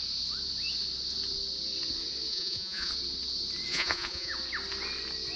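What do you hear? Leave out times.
Forest birds giving many short, quick downward-sweeping chirps over a steady high-pitched insect drone.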